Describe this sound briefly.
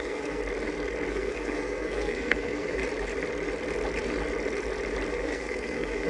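Steady rolling noise of a bicycle climbing slowly on an asphalt road, heard from the rider's camera, with a few faint clicks.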